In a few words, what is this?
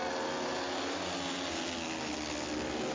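speedway motorcycle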